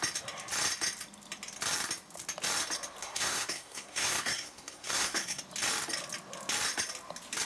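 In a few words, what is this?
ratchet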